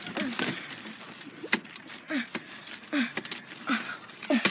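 A boy grunting with effort in short, falling-pitched grunts, about one a second, as he struggles against string tying him to a wooden chair, with rustling and sharp knocks from the struggle.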